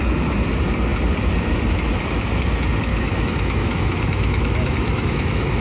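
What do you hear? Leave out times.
Diesel engine of a tractor-mounted combine harvester running steadily at a loud, even pitch.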